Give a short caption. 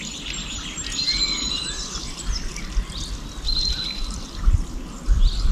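Songbirds singing faintly.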